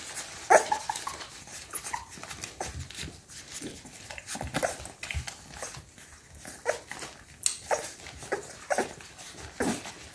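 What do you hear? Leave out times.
American Staffordshire Terrier puppies squeaking and whimpering in short, scattered cries as they jostle for their mother's teats while nursing, amid many small clicking and smacking sounds.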